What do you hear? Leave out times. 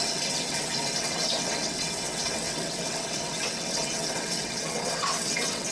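Nocino (walnut liqueur) pouring in a steady stream from a large jar through a filter.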